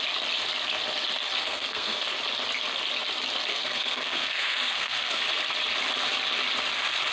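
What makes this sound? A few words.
frying food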